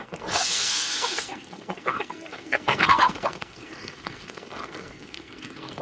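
Chickens clucking, with a louder squawk about three seconds in. Near the start a loud hiss lasts about a second and stops abruptly.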